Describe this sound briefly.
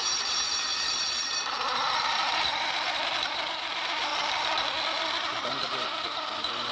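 Electric angle grinder with a diamond cutting disc running without load on a solar panel's supply, a steady whine and rush.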